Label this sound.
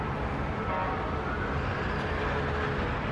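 siren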